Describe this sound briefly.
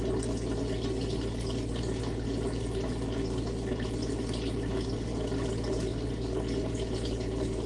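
Steady rushing background noise like running water, over a low hum.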